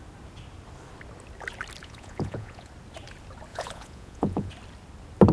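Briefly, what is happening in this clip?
Handling noises in a kayak: a scattered series of short knocks and bumps against the hull.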